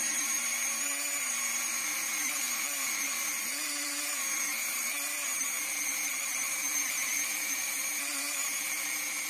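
Handheld rotary tool with a small wheel running steadily against a pocket knife's metal handle piece, cleaning it up. It gives a high whine whose pitch sags briefly several times as the wheel is pressed to the metal.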